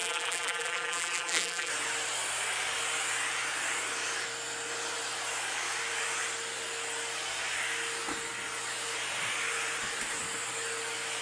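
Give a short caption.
Shark VacMop running steadily with a constant motor hum, picking up spilled cat litter from a hard floor, with a few light knocks along the way.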